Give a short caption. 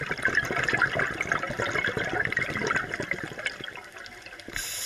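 Scuba diver breathing through a regulator, heard underwater. Each breath starts with a short hiss from the demand valve on the inhale.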